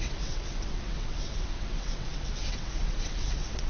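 A crochet hook working cotton yarn: soft, irregular scratching and rustling as the hook is pushed through and pulled back, over a low steady hum.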